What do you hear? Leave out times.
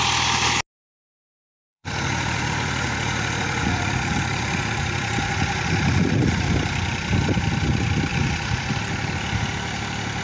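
Eicher tractor's diesel engine running steadily as the tractor works in deep, waterlogged mud where it has got stuck.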